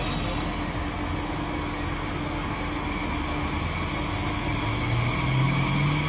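An ETR 400 Frecciarossa 1000 high-speed electric train runs slowly in along a station platform with a steady mechanical hum. In the last few seconds, a whine from its traction equipment rises in pitch.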